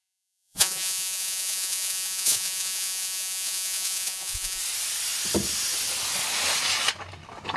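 Compressed air hissing steadily out of a tire through a large spike puncture, with MultiSeal sealant being sprayed out with it. It starts suddenly about half a second in and stops shortly before the end.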